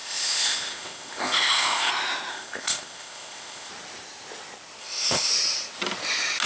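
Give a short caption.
Bedding and fabric rustling in several soft swishes as someone settles into bed, with two sharp clicks.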